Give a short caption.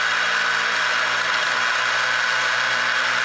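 Honda CBR125R's single-cylinder four-stroke engine running under way, its note slowly rising and falling.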